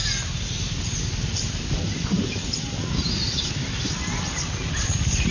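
A motorbike engine's low, pulsing rumble, growing louder near the end as it approaches, with scattered short high squeaks from a troop of long-tailed macaques.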